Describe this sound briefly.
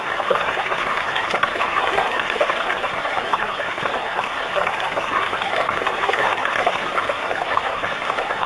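A stream babbling, a steady rush of water.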